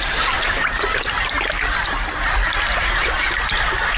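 Shallow river water splashing and trickling as a green anaconda swims through it along the bank: a steady watery wash with many small splashes and drips.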